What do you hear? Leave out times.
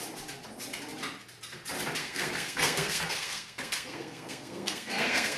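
A litter of six-week-old schnoodle puppies playing, with small whimpers and growly coo-like sounds.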